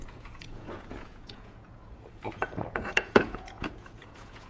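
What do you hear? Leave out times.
Scattered clicks and knocks of dishes and packaged food being handled on a table.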